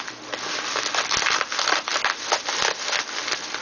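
Plastic bubble wrap being handled and pulled open, crinkling in irregular crackles that grow busier partway through.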